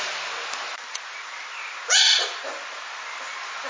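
Samoyed puppy giving one sharp, high-pitched yip with a falling pitch about two seconds in, followed by a couple of fainter short yips: play-barking while wrestling with its littermate.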